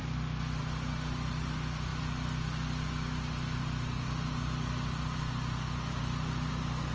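Small engine running steadily at a constant speed, driving the soft-wash spray rig's pump, with a steady hiss above the hum.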